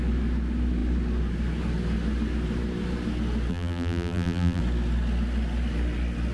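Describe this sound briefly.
Engine idling steadily with a deep rumble and an unchanging hum.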